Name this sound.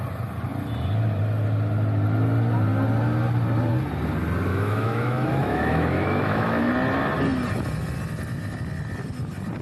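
motorcycle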